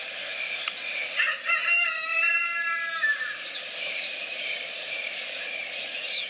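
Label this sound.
rooster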